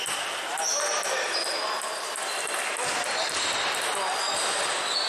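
Reverberant sports-hall ambience during a table tennis tournament: scattered sharp clicks of celluloid-type table tennis balls hitting bats and tables at neighbouring tables, short high squeaks of shoes on the hall floor, a few dull thumps, and background chatter.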